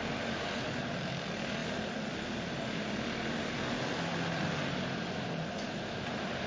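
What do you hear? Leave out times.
Several flat karts with OHV clone single-cylinder four-stroke engines running laps together on a dirt oval. Their engines make a continuous drone that rises and falls in pitch as the karts accelerate and lift.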